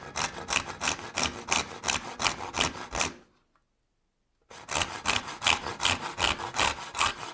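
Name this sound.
hand saw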